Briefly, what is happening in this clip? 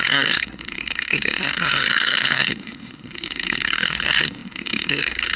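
Graver cutting scrollwork into a sterling silver ring.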